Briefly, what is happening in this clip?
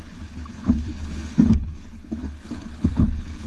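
Rushing, splashing river water slapping against a kayak's hull as it runs a shallow riffle, with many low knocks and thumps.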